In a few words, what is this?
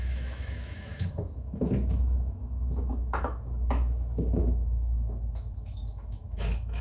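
water tap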